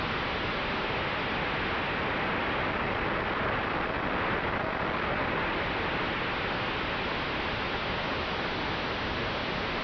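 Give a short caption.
Steady wind rush on the onboard camera microphone of a flying E-flite A-10 Thunderbolt II RC jet, with the faint steady whine of its 64 mm electric ducted fans beneath it.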